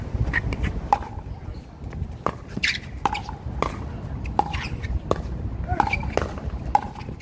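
A pickleball rally: the hollow plastic ball pops sharply off the paddles and the hard court, about a dozen pops in quick succession, roughly one every half second to a second.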